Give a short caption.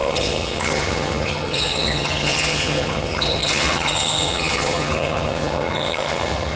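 Badminton play in a large echoing sports hall: rackets striking the shuttlecock in sharp irregular cracks, and sneakers squeaking on the wooden court many times, over a steady background of many voices.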